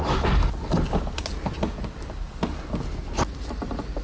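Scattered, irregular light clicks and taps, like small objects being handled.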